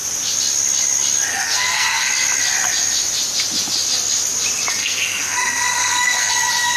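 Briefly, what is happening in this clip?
Rural daytime ambience.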